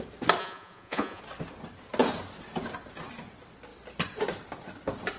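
Nested stainless-steel mixing bowls and other kitchen items being set into a cardboard box: a string of irregular knocks and clinks, a few with a short metallic ring.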